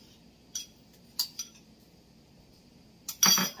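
A spoon clinking against a small bowl as ingredients are tapped out of it into a wok: a few sharp, separate clinks in the first couple of seconds, then a louder clatter near the end.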